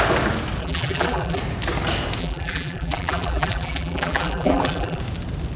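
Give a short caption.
Marbles clattering and knocking across the floor.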